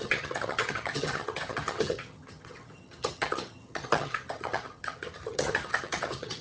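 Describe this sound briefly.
Fast, continuous typing on an ABKO Hacker K980 keyboard with 45 g electrostatic capacitive (non-contact) switches: a dense patter of keystrokes.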